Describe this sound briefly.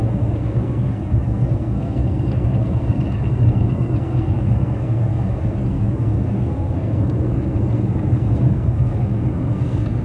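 Steady low rumble of a car driving along a road: engine and tyre noise.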